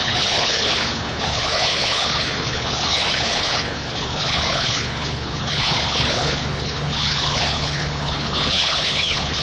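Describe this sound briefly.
One-ton-per-hour soybean extruder running under load.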